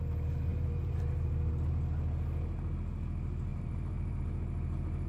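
Bobcat skid-steer loader's engine running steadily at a low, even speed, with a regular low pulsing throb.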